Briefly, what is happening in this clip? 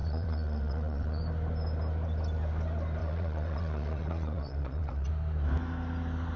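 Heavy diesel engine of a bulldozer running steadily and loudly.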